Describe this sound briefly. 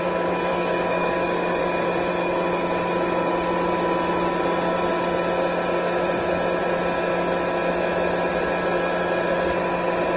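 Curtis rotary screw air compressor, belt-driven by a 25 hp 480-volt electric motor, running steadily just after start-up.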